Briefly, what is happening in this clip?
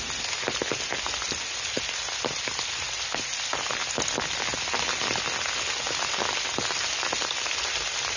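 Steady rain falling.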